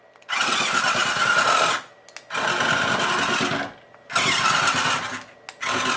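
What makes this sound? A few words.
toy motor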